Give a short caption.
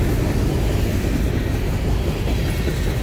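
Freight train cars rolling past: a steady heavy rumble with wheels clacking over the rail joints, and a faint, high metallic squeal from the wheels at times.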